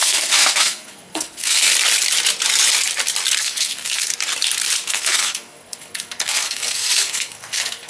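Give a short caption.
Aluminium foil crinkling and tearing in irregular bursts as it is unwrapped and crumpled off an axe handle.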